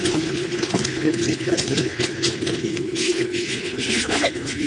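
Salt being roasted in a pan over a wood fire and worked by hand: faint, irregular crackling and scratching of the hot salt grains against the pan, over a steady low hum.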